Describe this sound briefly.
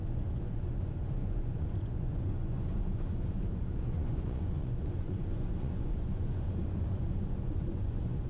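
Western Star tipper truck cruising at highway speed under a full load, heard from inside the cab: a loud, steady low drone of engine and road noise with no change in pace.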